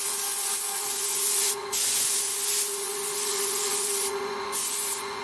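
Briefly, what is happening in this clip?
The 3 kW water-cooled spindle of a CNC router hums steadily at high speed while its bit carves a relief into a wooden board.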